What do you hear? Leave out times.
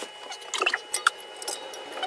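Plastic packaging crinkling and rustling, with small clicks and knocks, as flat-packed office chair parts are handled and searched through.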